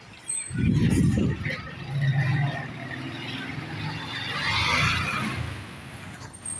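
A motor vehicle passing on the street: a low engine hum, then a swell of traffic noise that builds to a peak about four and a half seconds in and fades. A brief loud low rumble comes about half a second in.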